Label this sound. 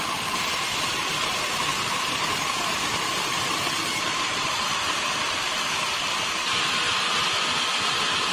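sawmill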